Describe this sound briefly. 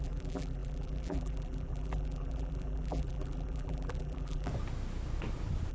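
Footsteps on a porch deck.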